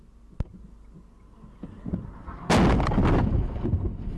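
Car crash: a red car hits the front of a stopped car with one very loud impact about two and a half seconds in, followed by crunching and rattling. A single sharp click comes shortly after the start.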